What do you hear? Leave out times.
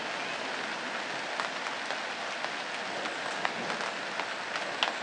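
Steady rain falling on leaves and ground, an even hiss with scattered sharper ticks of single drops.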